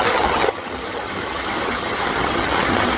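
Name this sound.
waterfall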